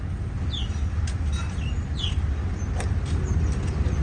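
Small birds chirping: about five short, falling chirps spaced over a few seconds. Under them runs a steady low hum, and there are a few sharp clicks.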